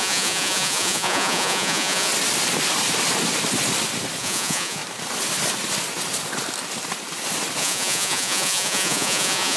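A sled sliding fast down a packed, slippery snow track: a steady rushing noise with wind buffeting the microphone, loudest about a second in.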